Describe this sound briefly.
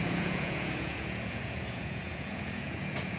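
A motor vehicle's engine running steadily, with a continuous low hum.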